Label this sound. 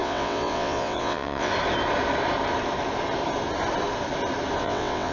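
torch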